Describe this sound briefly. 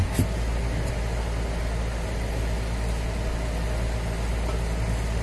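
Steady low hum.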